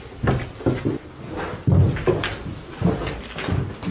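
Footsteps going down wooden basement stairs: a string of uneven thumps and knocks, the loudest about two seconds in.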